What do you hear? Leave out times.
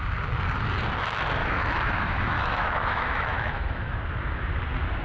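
Jet noise from a MiG-31's two afterburning turbofans on a full-afterburner takeoff.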